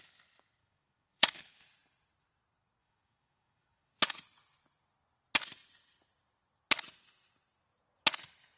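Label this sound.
suppressed rifle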